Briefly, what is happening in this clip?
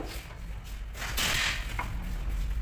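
Metal knocks and clicks of a steel bar gate on a motorbike lift shaft being swung shut and latched.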